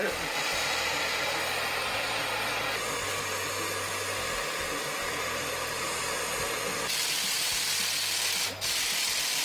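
Butane torch flame hissing steadily on a seized hub bearing outer race, heating it to break it free. About seven seconds in, a cordless power drill starts running loudly, turning the screw of a bearing puller to draw the race out, stops for a moment near the end and starts again.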